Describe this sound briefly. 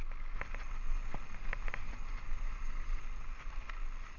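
Rocky Mountain Altitude mountain bike riding fast down a dirt singletrack: wind buffeting the microphone over the steady rumble of the tyres, with frequent sharp knocks and rattles from the bike as it hits bumps.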